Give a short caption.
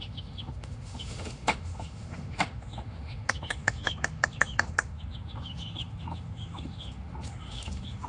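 Young Brahma chicks peeping: many short, high, falling cheeps.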